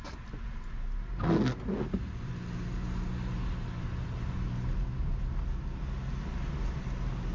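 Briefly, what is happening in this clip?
Steady low rumble of a car's engine and tyres on a wet road, heard from inside the cabin.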